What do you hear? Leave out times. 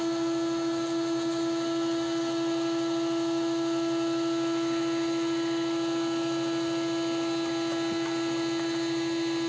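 Wood-Mizer WM4500 industrial band sawmill running with a steady machine hum.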